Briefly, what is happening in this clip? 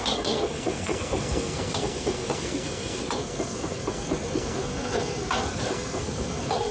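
Wok stir-frying.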